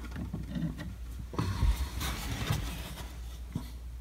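Hard plastic graded-card slabs being handled: faint, scattered clicks and rubbing as a slab is picked up and held in the hands.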